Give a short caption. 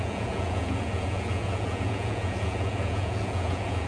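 L train subway car running along the track, heard from inside the car: a steady, loud low rumble of the wheels on the rails and the car body.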